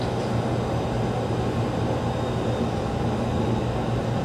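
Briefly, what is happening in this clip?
A JR Freight EF210 electric locomotive standing still, its cooling blowers running with a steady low hum and hiss.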